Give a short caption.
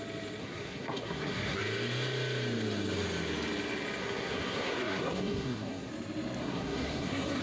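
An engine revving up and falling back several times.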